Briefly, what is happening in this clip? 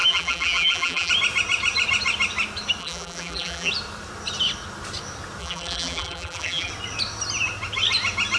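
Several songbirds singing: a steady stream of short chirps and twitters.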